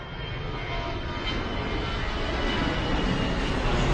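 A steady low rumbling drone that slowly grows louder.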